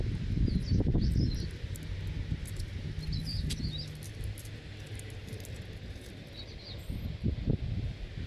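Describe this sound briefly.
Wind buffeting the microphone in uneven gusts, with birds chirping faintly in the background.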